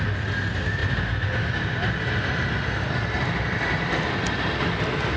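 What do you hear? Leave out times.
A convoy of scale RC model trucks driving slowly past, giving a steady low engine-like rumble.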